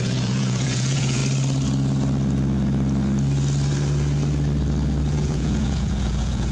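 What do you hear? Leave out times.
Diesel engine of a heavily loaded Hino 500 truck labouring uphill as it comes up close, a steady low hum whose pitch shifts in steps several times. Motorcycle and another truck engine are heard as well.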